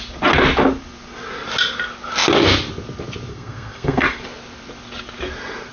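A handful of sharp clicks and knocks as the rear flip-up glass of a Ford Escape hatch is unlatched and lifted and its gas struts are handled, the loudest knock about two and a half seconds in.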